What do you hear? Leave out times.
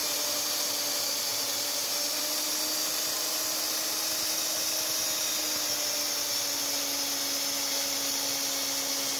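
Stand-mounted electric diamond core drill running steadily as its wet core bit cuts into a concrete slab.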